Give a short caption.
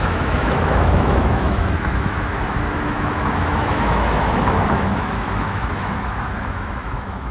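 Street traffic: a vehicle passing.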